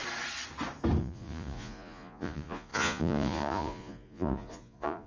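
Several knocks and bumps on a solid-wood china cabinet as it is handled: one about a second in, a cluster around three seconds, and more near the end.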